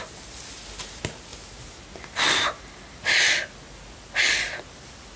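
A person breathing out in short puffs of air, four of them roughly a second apart, with a faint click just over a second in.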